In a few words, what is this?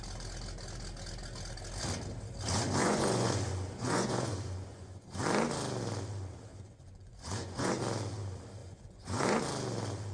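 car exhaust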